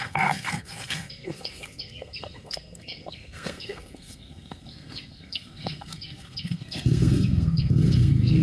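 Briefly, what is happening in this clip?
Stone roller of a sil-batta grinding stone scraping and knocking over mustard flowers on the stone slab: a quick run of gritty strokes that grows sparser.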